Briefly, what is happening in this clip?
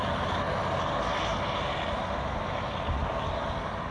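Matsuura Railway single-car diesel railcar pulling away.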